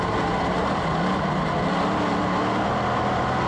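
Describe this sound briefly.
Sportsman race car's V8 engine heard from inside the cockpit under racing, revs dipping and climbing again and again over a constant rush of wind and track noise.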